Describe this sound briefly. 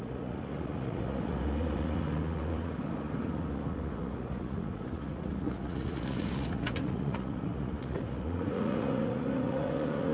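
Volvo XC60 D4's 2.0-litre four-cylinder twin-turbo diesel heard from inside the cabin while driving, with tyre and road noise.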